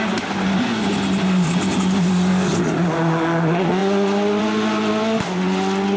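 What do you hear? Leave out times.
Citroën Xsara WRC rally car's turbocharged four-cylinder engine driven hard, over several passes, its revs rising and dropping in repeated steps as it shifts up and lifts off.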